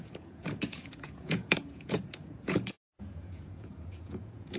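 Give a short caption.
Hands kneading and pressing slime, with many sharp, irregular clicks and pops as trapped air squeezes out of it, over a soft squelching rustle.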